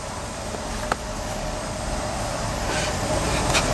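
Steady rushing air noise of a laboratory fume hood's ventilation, with low rumble from the camera being handled and carried, growing gradually louder. A single sharp click about a second in.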